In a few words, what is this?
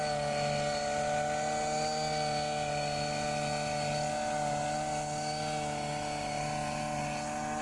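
brush cutter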